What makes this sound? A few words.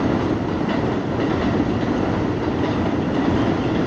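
subway train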